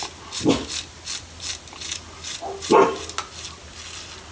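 A dog barking twice, two short barks about two seconds apart, the second louder, in alarm at the mail carrier's arrival. Between them, a cartridge razor scrapes faintly over lathered stubble in short, repeated strokes.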